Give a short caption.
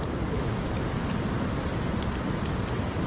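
Steady rushing of a fast-flowing river, an even noise that does not let up, with a few faint clicks.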